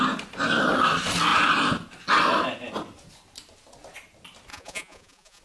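Vizsla puppies growling in play: three loud growly bursts in the first three seconds, then quieter scrabbling and small knocks as they move about the whelping box.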